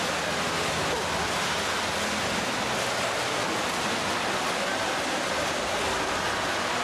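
Steady splashing of several swimmers doing front crawl in an indoor pool, a continuous wash of water noise.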